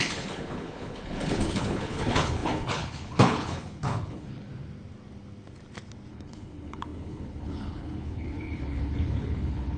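Passenger lift doors sliding shut, meeting with a sharp knock about three and a half seconds in, then the lift car travelling up with a steady low rumble that grows louder.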